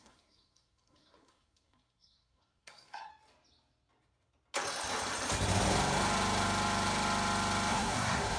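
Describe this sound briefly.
A sharp click.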